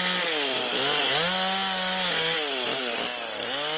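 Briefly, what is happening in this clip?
Two-stroke gas chainsaw cutting into a log.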